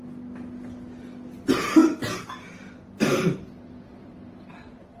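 A young man coughing hard in two bouts, about one and a half seconds in and again a second later. It is a persistent cough presented as a sign of tuberculosis.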